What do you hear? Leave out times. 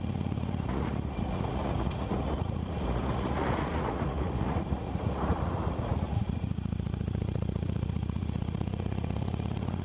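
Harley-Davidson Sportster 883's air-cooled V-twin heard from the saddle at road speed.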